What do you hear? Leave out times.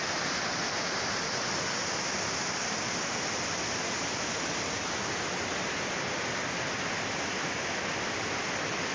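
Waterfall and the stream below it rushing steadily: a dense, even hiss of falling and churning water.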